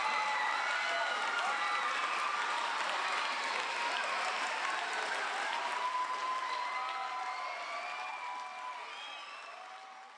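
Audience applauding, with crowd voices mixed in among the clapping. It fades out over the last few seconds.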